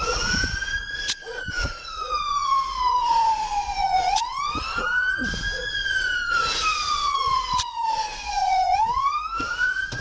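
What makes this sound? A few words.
police siren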